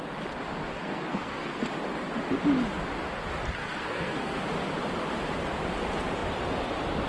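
River water rushing and lapping around an inflatable raft, with wind buffeting the microphone, heavier near the end. There is a short falling squeak about two and a half seconds in.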